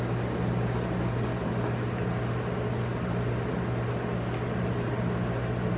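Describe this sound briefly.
Steady low hum of a rolled-ice-cream machine's cold plate, its refrigeration compressor running.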